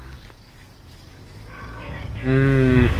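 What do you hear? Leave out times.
A person's wordless vocal sounds.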